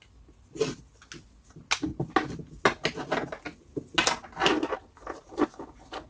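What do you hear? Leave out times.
Hard plastic and metal parts of a cordless drill being handled and fitted by hand: the motor and gearbox assembly and trigger switch go into the plastic housing half.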